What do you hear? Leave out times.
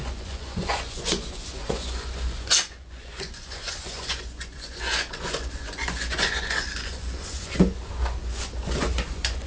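Cardboard Funko Pop box being opened and its plastic-wrapped insert handled: scattered clicks, taps and scrapes of cardboard and plastic.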